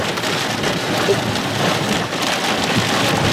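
Steady rain pelting a vehicle and its windshield, an even hiss with no letup.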